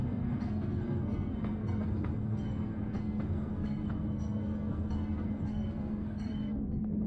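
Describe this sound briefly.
Miniature ride-on train running along its track: a steady engine hum under the rumble of the cars, with wheels clicking at a regular beat over the rail joints.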